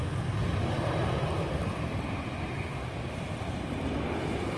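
A Bombardier Global 5000 business jet's turbofan engines at takeoff power, heard from far across the airfield as a steady, even rumble.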